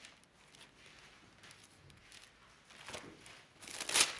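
Bible pages being leafed through: soft paper rustling, with one louder rustle about four seconds in.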